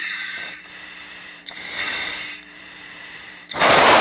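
Breathing through a pilot's oxygen mask: two soft, hissing breaths, then a loud, sharp rush of breath near the end.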